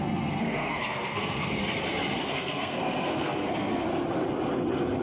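Jet engine noise from a formation of KAI T-50B Golden Eagle jets flying past: a loud, steady rushing sound with a hiss that grows stronger about half a second in.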